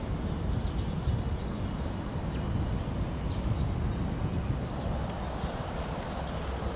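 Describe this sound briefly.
Steady, uneven low rumble of wind buffeting the microphone outdoors, with a few faint ticks.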